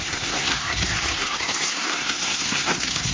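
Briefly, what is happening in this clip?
A stream of water pouring steadily into a plastic bucket while clothes are sloshed and wrung in it by hand, with small splashes throughout.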